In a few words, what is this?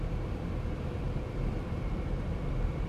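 car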